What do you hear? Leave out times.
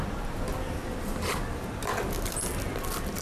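Clear plastic packaging crinkling and crackling as it is handled and torn, with a few short sharp crackles standing out.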